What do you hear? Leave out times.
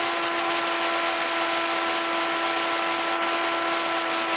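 Electric motor and propeller of a small flying-wing model plane, heard from on board. It runs at a steady high throttle with a whining tone over a strong hiss.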